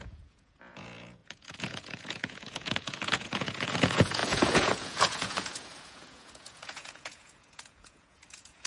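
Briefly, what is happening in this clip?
A tree's wood creaking and cracking as an elephant pushes it over.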